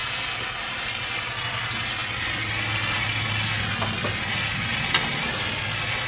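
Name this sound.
gas torch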